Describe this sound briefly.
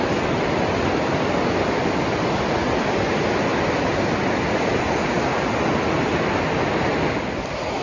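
Surf washing up a sandy beach: a steady rush of small waves, with wind.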